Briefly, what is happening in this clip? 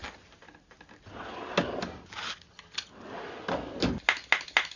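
Small clicks and knocks of metal hand tools working at a mountain bike's rear shock mount while the air shock is bolted into the frame.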